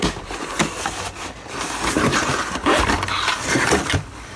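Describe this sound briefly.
Cardboard box and plastic packaging being handled during unpacking.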